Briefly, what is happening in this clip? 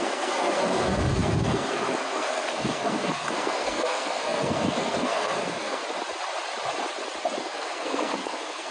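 Waves washing onto the stones of a windswept reservoir shore, with wind gusting against the microphone in irregular low rumbles.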